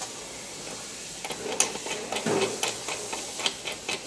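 Hands working a metal rear sight pusher tool: a run of small, irregular clicks and ticks that begins about one and a half seconds in, with a brief scuff midway.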